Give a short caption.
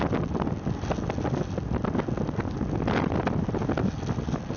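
Aprilia Pegaso 650 Strada's single-cylinder engine running as the motorcycle is ridden, with wind rushing and buffeting over the microphone, surging now and then.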